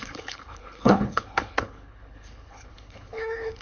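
Kitchen handling sounds: a loud knock about a second in, then a few sharp clicks of kitchenware, with some water being handled. Near the end there is a brief steady high note.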